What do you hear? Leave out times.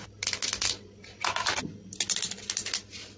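Plastic stationery handled close up.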